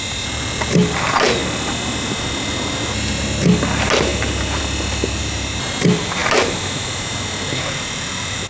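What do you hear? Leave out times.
A softball bat hitting pitched balls during batting practice.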